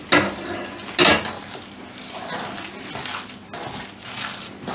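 A hand mixing raw chicken mince with coarsely ground onion and spices in a steel bowl, giving an uneven wet mixing noise. There are two sharp knocks against the bowl, about a third of a second in and again just over a second in.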